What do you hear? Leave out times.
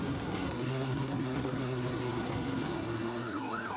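Police motorcycle engines running with a low rumble.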